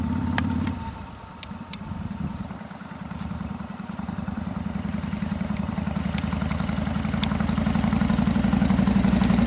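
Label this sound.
motorcycle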